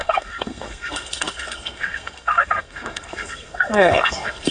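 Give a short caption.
White domestic turkeys calling.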